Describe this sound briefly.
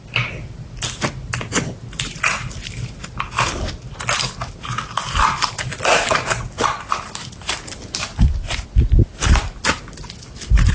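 Glossy slime handled and stretched by hand, giving sticky crackles, pops and clicks in irregular spurts.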